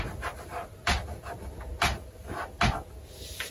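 Chalk on a chalkboard while numbers are written: a series of faint, sharp taps, roughly one a second.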